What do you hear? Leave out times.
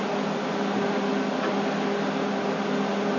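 Steady electrical hum and fan noise of a MIG welder switched on and standing idle before the arc is struck.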